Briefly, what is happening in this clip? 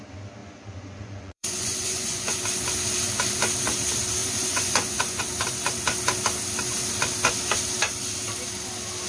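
Minced meat sizzling in oil in a nonstick frying pan as a wooden spatula stirs it, with a quick run of clicks of the spatula on the pan.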